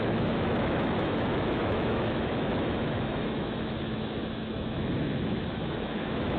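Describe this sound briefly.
Electric motor and propeller of a FunCub radio-control model plane running in flight, with heavy wind rush over the onboard microphone.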